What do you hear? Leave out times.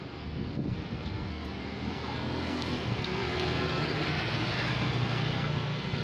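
Street traffic.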